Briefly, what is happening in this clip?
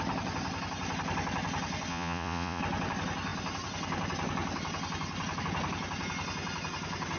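Homemade band sawmill running steadily, a low machine hum under the hiss of the band blade sawing lengthwise through a teak log.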